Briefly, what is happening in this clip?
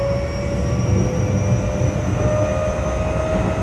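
Keio 8000 series train's Hitachi SiC-VVVF inverter and traction motors whining.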